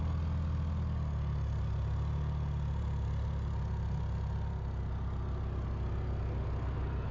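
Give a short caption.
Honda EU3000i and EU3200i inverter generators running together in parallel under a load of halogen work lights; the louder EU3000i has a deeper exhaust tone.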